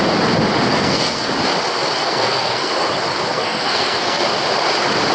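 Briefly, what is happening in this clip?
Sea surf breaking and washing over shoreline rocks.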